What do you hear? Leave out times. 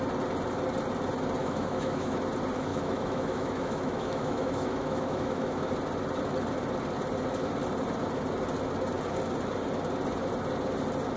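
Steady mechanical hum with a faint held tone, even and unchanging.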